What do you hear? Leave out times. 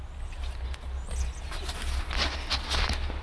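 Footsteps and handheld camera handling, with a few sharp knocks.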